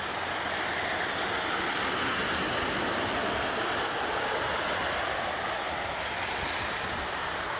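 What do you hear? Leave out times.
Snowplow truck passing close.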